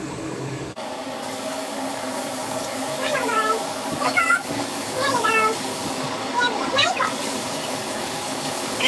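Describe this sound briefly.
Water running and splashing in a bathtub as a dog is washed, a steady hiss.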